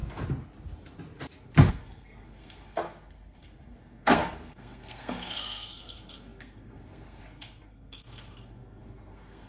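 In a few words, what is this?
washing machine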